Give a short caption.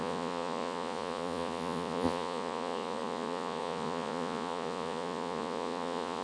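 Many honeybees buzzing steadily at a wooden hive entrance, a swarm freshly housed in the hive flying in and out.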